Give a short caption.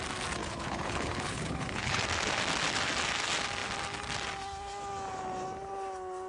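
A vehicle engine holding a steady, slightly wavering high note over wind and road noise.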